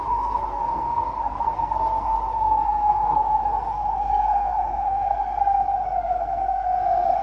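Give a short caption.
Singapore MRT train heard from inside the car while running.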